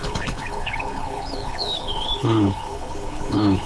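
African lion giving two short, deep grunting calls about a second apart, over birds chirping with thin falling whistles.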